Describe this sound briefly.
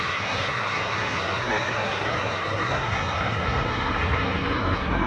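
McDonnell Douglas MD-11's three jet engines at takeoff power on the takeoff roll, growing steadily louder as the airliner comes nearer.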